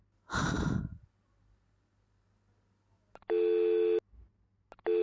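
A short rush of noise, then two beeps of a phone's busy tone, each about three-quarters of a second long and a second and a half apart: the other end has hung up.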